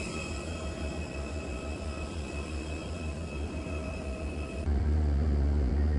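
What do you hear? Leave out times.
Airport apron noise dominated by a jet airliner's turbine: a steady low rumble under a high whine made of several steady tones.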